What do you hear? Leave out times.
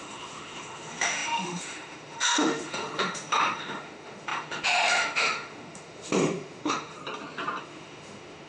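Irregular clicks and clanks of plumbing fittings and a braided flexible hose being handled while the water heater's outlet is connected.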